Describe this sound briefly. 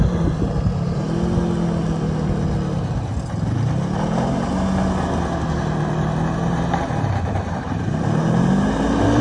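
Yamaha snowmobile engine running as the sled turns circles.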